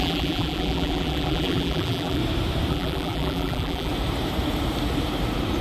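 Volksbus 17-230 OD bus with a Mascarello Roma 330 body driving slowly past, its diesel engine running with a steady low drone and its tyres rolling over wet pavement.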